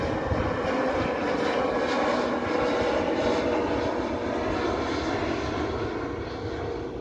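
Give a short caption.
Airbus A320neo (A320-251N) airliner on final approach, its CFM LEAP-1A turbofan engines whining with a steady tone that slowly drops in pitch as it passes.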